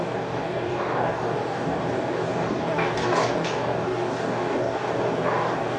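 Steady low electrical hum under an even hiss of running equipment, with a brief cluster of sharp clicks about two and a half seconds in.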